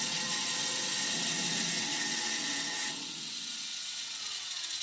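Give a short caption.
Corded angle grinder running at full speed and grinding against a steel pen frame in two long passes.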